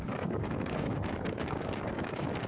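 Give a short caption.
Wind buffeting the microphone through an open car window while driving, over the car's road and engine noise.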